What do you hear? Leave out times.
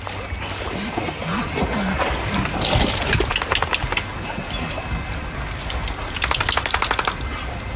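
Wet dogs shaking water off their coats.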